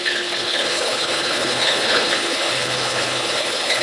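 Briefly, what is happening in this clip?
AEG cordless drill turning a spot weld cutter, cutting out a spot weld that holds a sheet-steel headlight pot to a car fender.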